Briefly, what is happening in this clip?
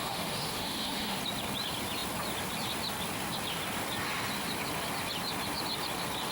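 Many small birds chirping over a steady background hiss, with an occasional faint knock.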